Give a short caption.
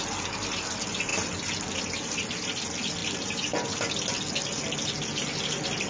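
Hot oil sizzling and crackling in an iron wok.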